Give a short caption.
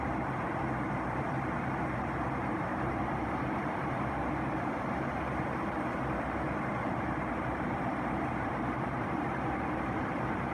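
Steady cabin noise of a Boeing 757-200 in flight, heard from a window seat beside the wing-mounted turbofan engine: the engine's even drone and rushing airflow, over a steady low hum.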